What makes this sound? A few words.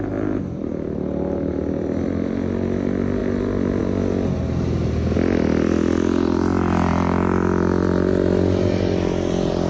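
vehicle engine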